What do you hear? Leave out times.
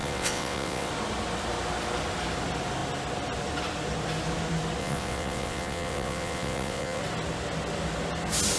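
Rubber-tyred automated people mover running along its concrete guideway, heard from inside the car: a steady rolling rumble with a constant electric motor hum.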